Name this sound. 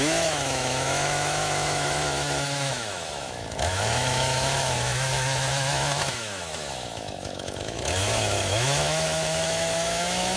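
chainsaw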